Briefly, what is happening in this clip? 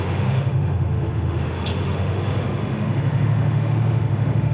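Semi-truck's diesel engine heard from inside the cab while pulling a light 12,000-pound trailer load. The engine pitch rises and falls several times as engine speed changes.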